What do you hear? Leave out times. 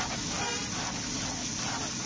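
Puris deep-frying in a large iron kadhai of hot oil: a steady sizzling hiss as they puff up, stirred with a perforated skimmer.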